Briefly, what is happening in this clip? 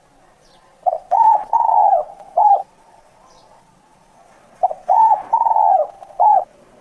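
Spotted dove (Streptopelia chinensis) cooing in the clear, whistle-like voice type keepers call giọng còi.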